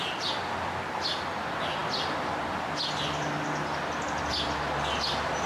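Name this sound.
bird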